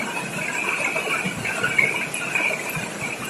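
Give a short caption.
Goats feeding at a trough, rustling and tearing fresh-cut grass with many small clicks and knocks.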